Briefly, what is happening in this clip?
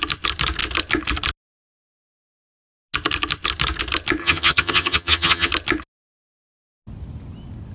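Computer-keyboard typing in three bursts of rapid keystrokes.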